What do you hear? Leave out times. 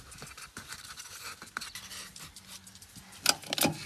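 Wooden shim being worked into place on a wood-and-concrete-block pier: light scraping and small clicks of wood on wood.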